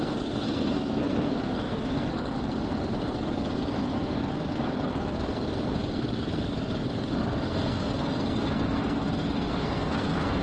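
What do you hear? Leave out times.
Yamaha Banshee 350 quad's twin-cylinder two-stroke engine running under way at a steady, moderate pace.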